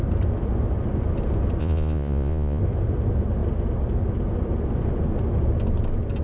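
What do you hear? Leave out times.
MAN lorry driving along at road speed: a steady low drone of engine and tyre noise.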